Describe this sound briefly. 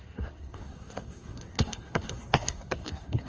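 Footsteps of a person walking, heard as scattered sharp knocks, over a low rumble of wind on the phone's microphone.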